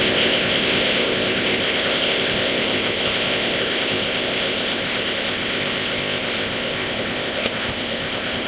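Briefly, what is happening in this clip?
BAC Jet Provost's single Viper turbojet and the rush of air over the canopy, heard inside the cockpit in flight: a steady, loud, unchanging noise with a constant low hum under it.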